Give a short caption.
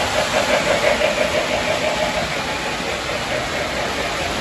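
Electric model trains running on metal track.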